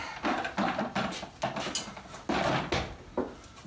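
Farrier work on a horse's hoof at a metal hoof stand: a series of irregular knocks and clanks, the loudest about two and a half seconds in.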